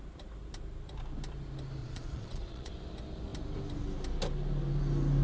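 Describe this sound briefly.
Car engine and road noise heard from inside the cabin on a climbing road, as motorcycles pass the car and ride on ahead.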